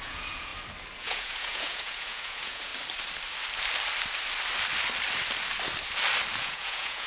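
Grassland and swamp ambience: a steady high insect buzz that stops about a second in, with a quick run of bird calls at the start. After that comes an even rustling hiss that grows slowly louder, the sound of moving through dense dry grass.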